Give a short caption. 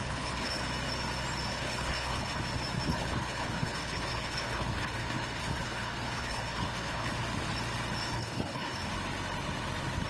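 Cummins ISC 8.3-litre inline-six turbo diesel of a 1997 Ford LT8000 dump truck idling steadily.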